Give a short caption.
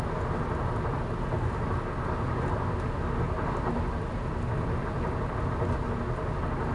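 Steady, fairly loud low-pitched background noise with a faint even hum, unchanging throughout.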